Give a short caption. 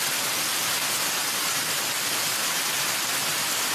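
Steady, rain-like hiss and spatter of water dripping and falling in many thin streams down the rock face of the Umbrella waterfall. A few short, high chirps sound now and then.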